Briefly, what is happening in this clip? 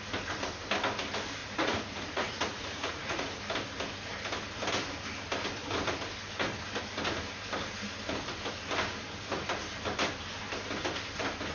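Irregular soft clicks and crinkling from hands squeezing a piping bag and pressing blue joint mortar into the joints between brick tiles, over a steady low hum.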